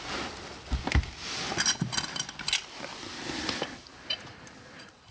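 Irregular clinking and clattering of small hard objects, with a couple of dull low thumps about a second in.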